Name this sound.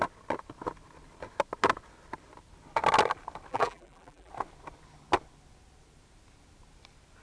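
radio static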